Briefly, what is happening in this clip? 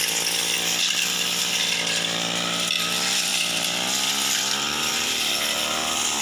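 Brush cutter engine running hard while cutting through ferns and scrub, its pitch rising and falling over and over.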